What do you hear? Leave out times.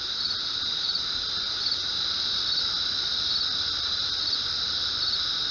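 Steady high-pitched drone made of two held tones, with a faint regular ticking on the upper one.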